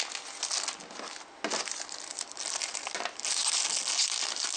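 Thin clear plastic bag crinkling as sheets of stickers are pulled out of it, with a louder stretch of crinkling about three and a half seconds in.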